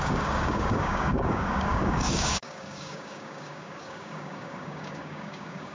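Loud steady rush of wind and boat engine noise. About two and a half seconds in it drops abruptly to a quieter, steady hum of the boat's engine.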